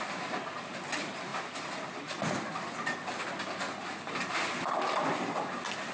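Tenpin bowling: a ball lands on the wooden lane with a sharp thud about two seconds in and rolls, then strikes the pins with a clatter near the end, followed by quick clicks of falling pins. Throughout there is the steady rolling noise of balls on the other lanes of the hall.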